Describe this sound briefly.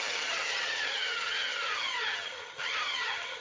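Electric pipe threading machine turning black steel pipe while its die head cuts a thread: a loud grinding scrape with a squeal that slides steadily down in pitch.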